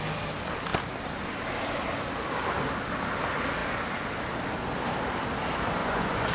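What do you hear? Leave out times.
Road traffic passing on a street: a steady wash of car and van noise.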